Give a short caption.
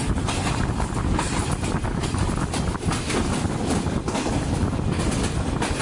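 ZCU-20 diesel locomotive running at speed, heard from beside the locomotive: a steady low engine drone with the wheels clattering over rail joints.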